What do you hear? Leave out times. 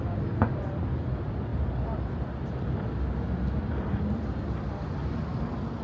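City street ambience: road traffic running steadily along the adjacent road, a low engine rumble that swells and fades as vehicles pass.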